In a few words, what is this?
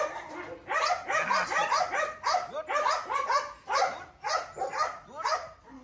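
dog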